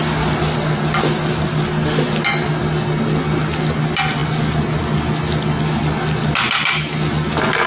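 A metal spoon tossing pasta in a metal skillet, with occasional clinks and scrapes against the pan and a cluster of sharper clinks near the end. Under it is a steady low sizzle from the pan on the lit burner.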